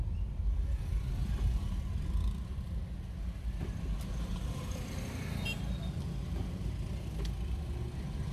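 Steady low rumble of road traffic, with cars and motorcycles running close by, heard from a vehicle moving slowly through a congested street.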